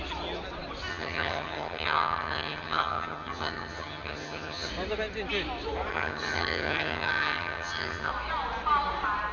Jinan Rd, Taipei City - Protest
Nonviolent occupation, To protest the government's dereliction of duty and destructionㄝZoom H4n+ Soundman OKM II